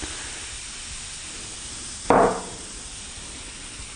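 Apple cider vinegar fizzing as baking soda reacts in it, a steady hiss while the foaming liquid is poured from a cup. One brief louder burst comes about two seconds in.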